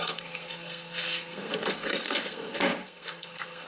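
Scattered small metallic clicks and taps of hands working at a homemade metal lathe, with one sharp click a little before three seconds in. A faint steady hum runs under the first half.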